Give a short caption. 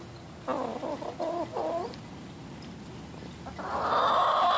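Black Australorp hen vocalising: short runs of quick clucks.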